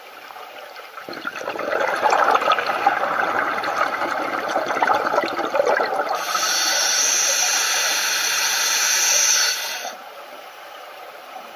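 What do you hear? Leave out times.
Scuba diver breathing through a regulator underwater: three slow breaths, each a long rush of exhaled bubbles with a hissing regulator sound, separated by quieter pauses. A single sharp click sounds in the longest pause.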